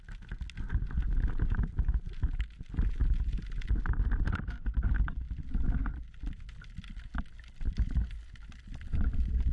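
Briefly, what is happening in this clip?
Underwater water noise on a camera fixed to a wooden speargun as the diver moves: an uneven low rumble and churning with many knocks.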